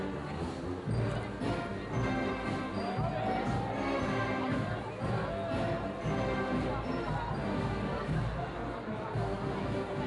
Aarau, Maienzug, Rathausgasse, Schweiz - Maienzug 2
Continuation of the Maienzugs. Due to noise there are three cuts in this recording. You hear first applause for the brassband of Maienzug 1 and their version of Michael Jackson's Thriller, other brass bands (one quote Smoke on the Water), and again the Burschenschafter with their strange rituals of singing and stamping.
Aarau, Switzerland, 1 July 2016